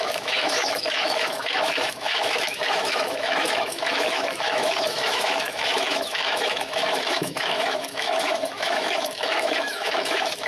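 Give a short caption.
A cow being milked by hand into a steel bucket.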